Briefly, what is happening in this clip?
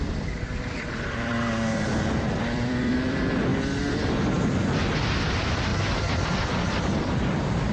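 Rotax Max Senior 125cc single-cylinder two-stroke kart engine running hard at speed.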